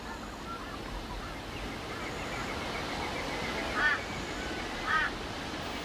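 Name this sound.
creek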